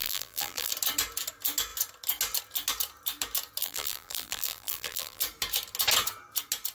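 12-ton hydraulic shop press being worked to push a pinion shaft out of its worn bearing: rapid, uneven metallic clicking, several clicks a second, with one louder knock about six seconds in.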